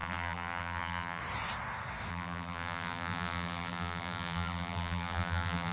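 A motor vehicle's engine hum building and growing louder over the last few seconds, over a steady background noise. A brief high hiss sounds about a second in.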